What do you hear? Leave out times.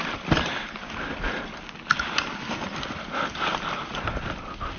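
Mountain bike on a rough dirt trail: tyres crunching over gravel and rock with a few sharp clunks and knocks.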